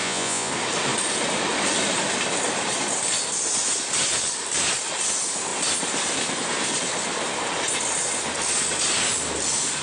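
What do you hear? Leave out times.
Humsafar Express hauled by a WAP-5 electric locomotive running through at high speed. A long horn blast sounds.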